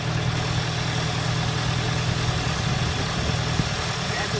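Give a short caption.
A tracked excavator's diesel engine idling with a steady low hum.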